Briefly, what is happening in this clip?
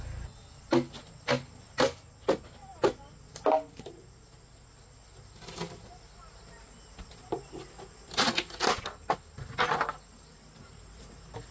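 Sharp wooden knocks and chops of a tool striking bamboo poles, coming irregularly with pauses and a few quick runs, two of them longer and rasping. A faint steady high whine sits underneath.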